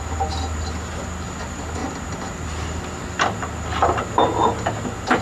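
A handful of sharp knocks and clanks in the second half, the loudest a little past the middle, from a drive belt being worked around the pulleys of a riding mower's cutting deck. A steady low hum runs underneath.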